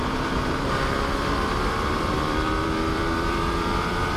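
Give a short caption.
Yamaha R15 V3's single-cylinder engine pulling hard in third gear.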